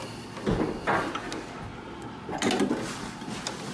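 Metal parts of an antique seed-packet packing machine being moved by hand, giving a couple of light knocks and a short clatter.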